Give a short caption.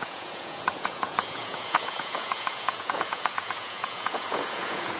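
Small hired motorbike on the move.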